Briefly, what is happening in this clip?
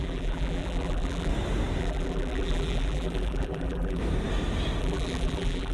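New York City subway train running into the station alongside the platform: a steady rumble of wheels on rail.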